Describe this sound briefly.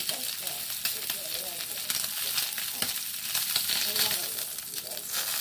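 Beef sirloin steak sizzling loudly and steadily as it sears in a small metal camping pot.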